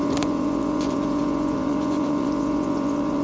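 Steady hum and bubbling of an aquarium's air-driven sponge filter.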